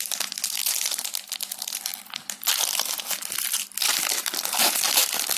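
Foil wrapper of a Pokémon TCG booster pack crinkling and tearing as it is opened by hand, a dense run of sharp crackles with brief lulls.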